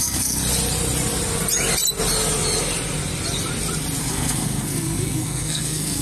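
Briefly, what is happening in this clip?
A group of young lovebirds squealing and chirping in short, high, repeated calls.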